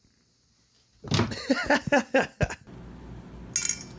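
About a second of near silence, then a loud run of about five short pitched vocal syllables that cuts off abruptly. After that comes a low steady hum with a couple of sharp clinks against a dish near the end.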